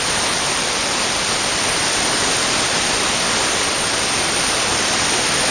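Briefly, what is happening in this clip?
Dry ice blaster nozzle running, a loud, steady hiss of compressed air and dry ice pellets blasting the engine bay's plastic covers and hoses.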